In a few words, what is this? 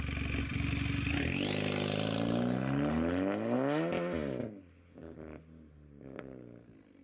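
car exhaust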